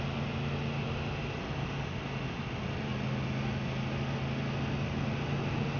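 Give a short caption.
Yamaha MT-10's crossplane inline-four engine with Akrapovic exhaust, running steadily while the bike cruises, under a haze of wind and road noise.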